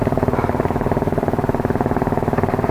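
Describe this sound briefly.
A few faint clicks.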